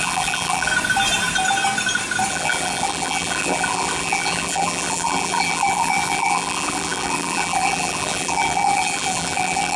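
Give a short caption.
Bells on a grazing flock of sheep, many at once, tinkling and clanking irregularly without a break.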